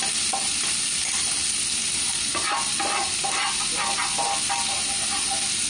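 Chopped vegetables sizzling steadily in a frying pan over a gas flame. Over the sizzle comes a series of short scrapes and taps, as a plastic slotted spatula scrapes cooked quinoa out of a pot into the pan; they come thickest through the middle.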